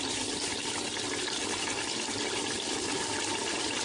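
Thick tomato and palm-oil stew bubbling and sizzling in a pot, a steady crackle of small pops: it has cooked down until the oil has risen to the top. A faint steady hum lies underneath.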